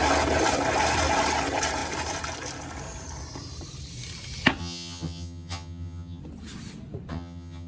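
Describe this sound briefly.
Commercial tankless (flush-valve) toilet flushing.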